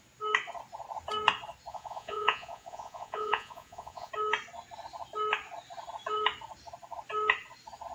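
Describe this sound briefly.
Outgoing call ringing through a smartphone's loudspeaker while waiting for an answer.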